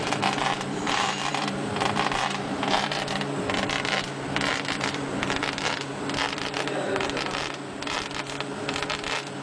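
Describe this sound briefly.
POSSIBLE PBLE-1290 CO2 laser engraving machine engraving glass: rapid, irregular clicking and crackling over a steady low hum.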